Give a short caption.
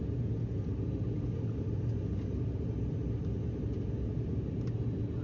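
Steady low rumble of an airliner's engines and rushing air, heard inside the passenger cabin, with a few faint clicks.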